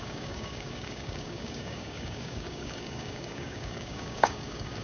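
Saucepan of water heating on an electric stove, a faint steady hiss and bubbling as it comes to the boil. One short clink about four and a half seconds in.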